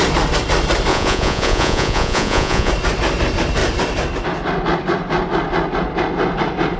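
Virginia & Truckee No. 29, a 2-8-0 steam locomotive, pulling a freight train upgrade: a rapid, even beat of exhaust chuffs over the rumble of the train. About four and a half seconds in, the sound turns duller and more distant.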